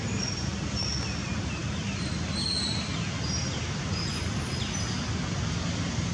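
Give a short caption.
Steady outdoor background rumble, with faint short high-pitched chirps now and then.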